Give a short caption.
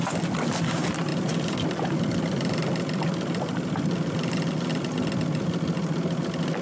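Steady low rumble of a boat idling on choppy water.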